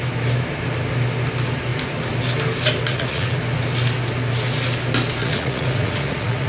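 Wrapping paper and a styrofoam letter being handled, with light rustles and a few soft clicks over a steady low hum.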